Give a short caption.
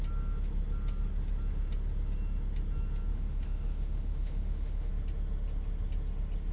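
Heavy diesel engine idling with a steady low rumble.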